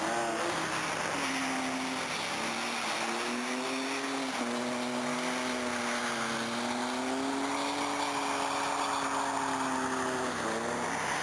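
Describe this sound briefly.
Car engines revving as the cars skid on snow.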